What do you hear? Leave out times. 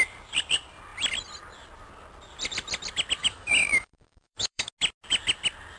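Looped recording of birds chirping.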